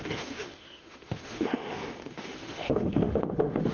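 A large sheet of rigid foam board being handled and laid onto a folding metal work stand: the foam scrapes and rubs, with a few light knocks.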